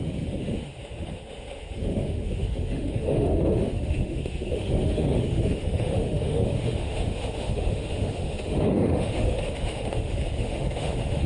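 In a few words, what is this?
wind noise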